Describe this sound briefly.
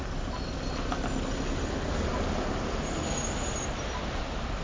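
Road traffic.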